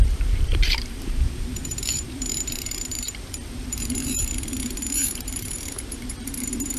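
Spinning reel on a light ice-fishing rod clicking and whirring in short spells as a big lake trout is played at the ice hole, over low wind rumble on the microphone.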